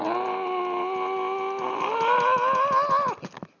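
A person's voice holding one long wordless note for about three seconds, stepping up in pitch about halfway and dropping off at the end, over light clicks of laptop keys being pressed.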